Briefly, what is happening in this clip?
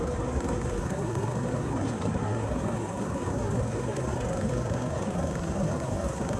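Steady low vehicle rumble.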